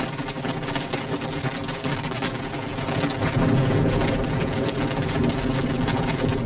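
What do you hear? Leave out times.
Rain beating on a window pane: a dense, steady patter of drops on glass.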